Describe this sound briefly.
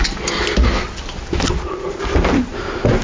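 Footsteps climbing carpeted stairs.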